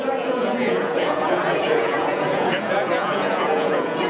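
Crowd chatter: many voices talking at once, none standing out, with a few short steady tones sounding over the hubbub.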